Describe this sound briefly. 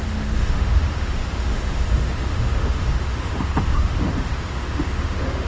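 Mitsubishi Montero engine running low and steady as the 4x4 crawls over rocks.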